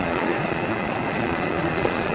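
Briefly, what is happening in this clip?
A chorus of night insects: several high, steady trills, one of them pulsing in a repeating chirp.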